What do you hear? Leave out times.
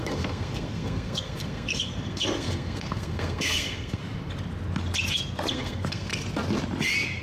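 Singles tennis rally on a hard court: sharp racket-on-ball strikes, players' sneakers squeaking, and short player grunts.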